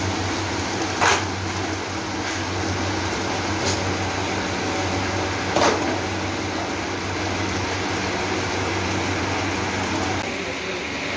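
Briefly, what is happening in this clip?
Steady mechanical hum of a belt-driven plastic-processing machine running.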